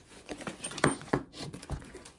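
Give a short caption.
Cardboard box being worked open and unpacked by hand: irregular tearing, scraping and rustling of cardboard, with occasional thunks against the wooden tabletop.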